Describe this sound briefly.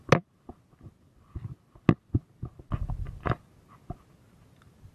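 Leaves and branches rustling with handling noise and several sharp clicks and knocks.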